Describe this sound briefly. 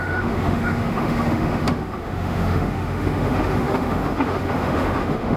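CAT D3K LGP crawler dozer's diesel engine running as the machine drives about on its tracks.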